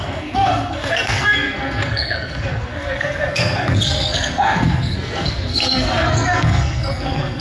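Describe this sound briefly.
Basketball game on a hardwood gym floor: the ball bouncing during dribbling, with players' and spectators' indistinct voices calling out, echoing in a large hall.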